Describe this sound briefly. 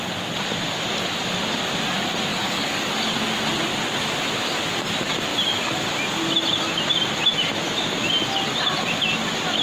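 Steady rush of falling water.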